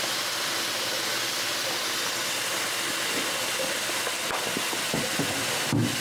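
Steak and sauce sizzling in a pan as it reheats: a steady hiss, with a few light knocks near the end.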